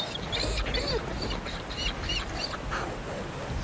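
A rapid run of short, high-pitched animal yelps, about eight to ten in under three seconds, like dogs yelping in a fight.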